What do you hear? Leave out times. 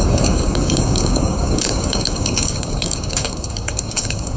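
Wood fire crackling, with many small sharp pops over a low, steady rumble.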